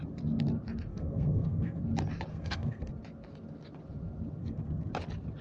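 Low steady rumble of a moving vehicle heard from inside, with scattered clicks, crackles and rustles from a handheld phone and clothing.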